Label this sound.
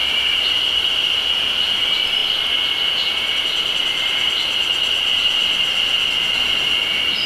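cicada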